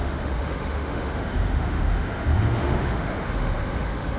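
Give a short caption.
Street traffic noise.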